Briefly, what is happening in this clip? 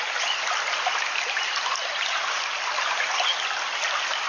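A stream of running water trickling and babbling steadily.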